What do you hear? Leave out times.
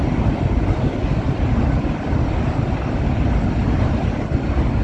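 High-speed electric train passing through the station at speed.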